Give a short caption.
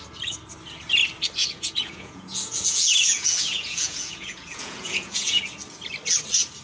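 Budgerigar chicks in the nest calling.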